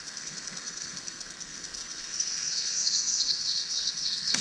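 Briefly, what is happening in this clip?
Swamp ambience.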